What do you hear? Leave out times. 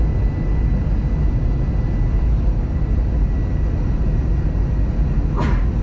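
Steady cabin noise inside an Airbus A321 airliner descending on approach: a deep, even rumble of airflow and engines, with a faint steady high whine over it.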